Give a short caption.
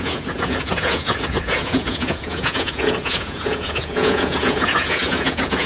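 A husky licking a squeeze-tube treat.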